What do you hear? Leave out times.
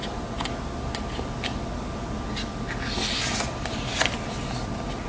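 Glossy photo book pages being handled and turned.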